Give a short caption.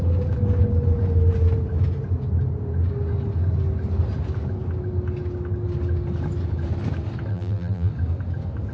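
Engine and road noise heard from inside the cabin of a moving car: a steady low rumble, with a faint whine that slowly drops in pitch.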